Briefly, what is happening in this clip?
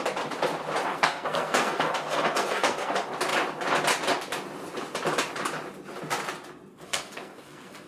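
Vinyl wrap film crinkling and rustling as it is handled, lifted and rubbed with a microfiber cloth against a refrigerator door.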